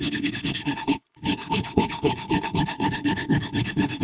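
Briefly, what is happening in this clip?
A sharpening stone scraping along a steel scissor blade. First come a few scattered scrapes and clicks.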